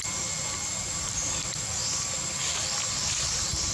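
Long-tailed macaque crunching green fruit: a few sharp clicks over a low steady rumble.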